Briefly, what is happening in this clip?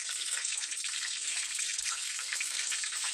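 Crab egg rolls frying in hot oil in a skillet: a steady, dense crackle and sizzle.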